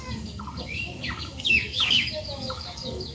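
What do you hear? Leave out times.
Small birds chirping and twittering, several calls overlapping, including quick trills of repeated notes.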